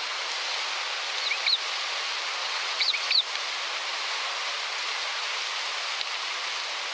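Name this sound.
owl chick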